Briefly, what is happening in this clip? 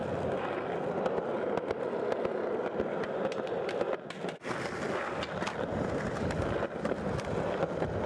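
Skateboard wheels rolling on an asphalt path, with repeated sharp clacks of the board popping and landing during flip tricks.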